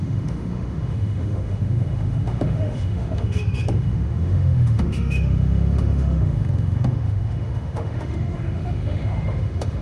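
Road traffic running close by, its low rumble swelling in the middle, with two short horn toots about a second and a half apart. A few sharp knocks of bricks being pulled loose from a brick wall by hand.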